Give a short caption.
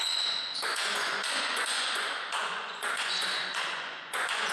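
Table tennis rallies: the ball clicking off the bats and bouncing on the table in quick back-and-forth strokes, each hit with a short high ping. There are two rallies, with a quieter stretch of a few scattered bounces between them.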